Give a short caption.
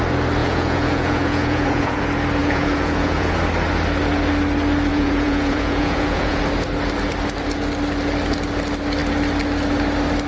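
Automatic continuous fryer line for small fish running: a steady machine hum under a dense crackling hiss.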